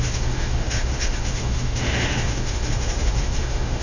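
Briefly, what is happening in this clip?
Marker nib scratching lightly on cardstock in many small, quick colouring strokes, faint.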